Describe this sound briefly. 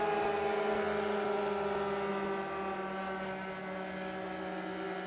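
Small engines of several radio-controlled pylon-racing model airplanes running flat out, their pitch rising and falling as they pass.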